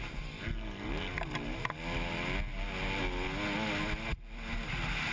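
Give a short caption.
Honda CRF150R four-stroke single-cylinder dirt bike engine revving hard under full race throttle, its pitch climbing and falling repeatedly as it pulls through the gears.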